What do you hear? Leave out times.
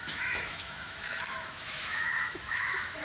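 Crows cawing repeatedly in several short bouts, fairly faint in the background.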